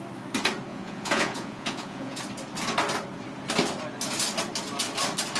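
Long-handled cast-iron taiyaki molds clanking and knocking against one another and the grill rack as they are turned over, a few separate knocks at first, then a quick run of clatter in the second half.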